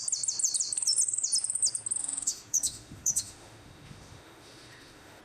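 Argentine jilguero (saffron finch) singing: a fast run of high, downward-sweeping notes lasting about two and a half seconds, then two or three separate single notes.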